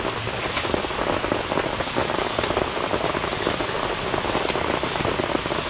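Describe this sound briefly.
Steady rain falling on a tent, heard from inside as an even hiss. A few small clicks sound over it.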